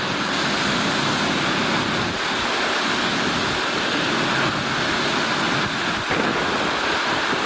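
Steady rushing of strong wind on the microphone, mixed with the wash of rough, breaking sea.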